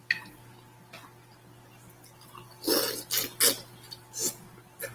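Close-up eating mouth noises: a light click near the start, then a cluster of short smacks and sucks about three seconds in as food goes to the mouth.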